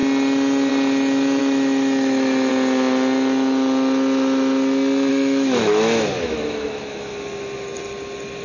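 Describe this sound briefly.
Arctic Cat M8 snowmobile's 800 cc two-stroke twin running at steady high revs under full throttle on a hill climb.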